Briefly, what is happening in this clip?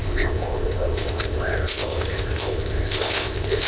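Foil trading-card pack wrapper being torn open and crinkled in the hands, with cards slid out.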